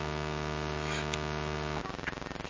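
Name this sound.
electrical hum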